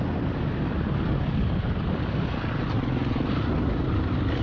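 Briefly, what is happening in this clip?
Enduro dirt bike engine being ridden hard, its note rising and falling again and again as the rider opens the throttle and changes gear, over a steady rush of wind on a helmet-mounted microphone.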